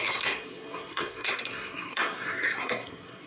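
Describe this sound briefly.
Metal spoon stirring a wet mix of boiled peas and onion in a glass bowl, clinking against the glass again and again at irregular intervals, some strikes leaving a brief ring.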